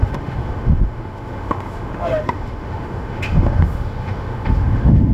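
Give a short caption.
Tennis balls struck back and forth with rackets in a rally.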